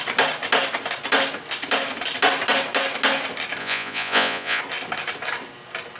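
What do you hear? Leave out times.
Ratchet wrench clicking in quick runs as the bolts holding the engine shroud are backed out, with quieter stretches and a few single knocks between runs.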